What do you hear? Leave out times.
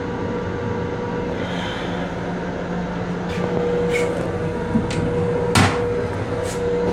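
Steady hum of an M7 railcar's onboard equipment heard inside its small restroom, with a few level tones.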